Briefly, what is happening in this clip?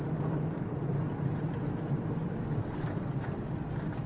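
Truck engine running steadily under way, heard from inside the cab.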